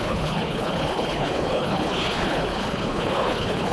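Steady background chatter of many voices in a large, busy hall, with no single voice standing out.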